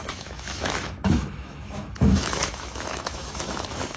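Plastic shipping mailer crinkling and rustling as it is handled and searched, with two dull thumps about a second apart, the first the louder.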